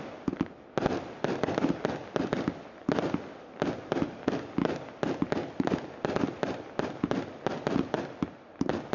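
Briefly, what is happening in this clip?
Broekhoff 'F.U. (Fireworks University)' 144-shot firework cake firing: rapid, dense volleys of launch thumps and sharp bangs that run almost without a break.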